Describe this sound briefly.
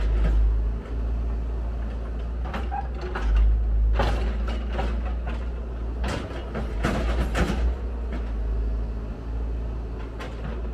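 Hyundai R170W wheel excavator's diesel engine running with a steady low rumble, with repeated bursts of clatter and scraping as the bucket digs into the soil.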